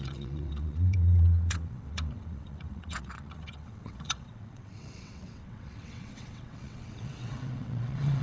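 Truck engine running, with a brief rise in revs about a second in, and scattered clicks and clatter during the first few seconds. A short hiss comes about five seconds in.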